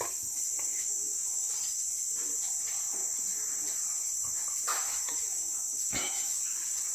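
A dog biting into a thin keropok cracker stick held out by hand: a few short, sharp crunches and clicks, the loudest near the end, over steady high-pitched insect chirring.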